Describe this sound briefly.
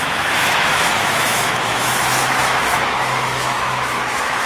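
Road traffic.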